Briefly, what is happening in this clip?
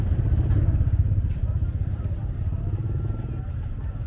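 Busy street-market ambience.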